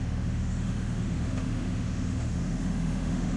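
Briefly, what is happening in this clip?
JCB 4CX backhoe loader's diesel engine running steadily under hydraulic load while the backhoe digs and slews, heard from inside the cab.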